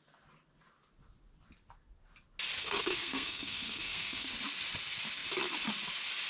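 Food sizzling loudly in hot oil in a cooking pan. The sizzle starts suddenly about two and a half seconds in, with the scrape and knock of stirring, and stops abruptly at the end.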